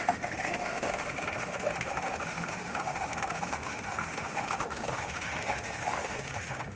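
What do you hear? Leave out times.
Water running from a wall tap into a plastic bucket, a steady splashing fill.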